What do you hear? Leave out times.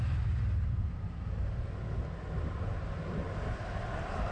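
Wind buffeting the microphone of a camera riding on a moving Jeep Rubicon, over the vehicle's engine and road noise.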